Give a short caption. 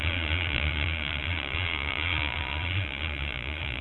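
Motorcycle engine running at road speed with wind rushing over the camera microphone.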